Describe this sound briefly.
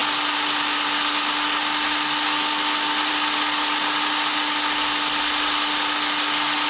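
Black+Decker corded electric drill spinning a foam polishing pad at a steady speed with a steady whine.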